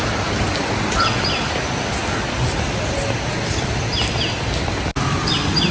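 Small birds chirping: short, high, downward-sliding calls, often in pairs, every second or few over a steady hiss of outdoor background noise. The sound drops out for an instant about five seconds in.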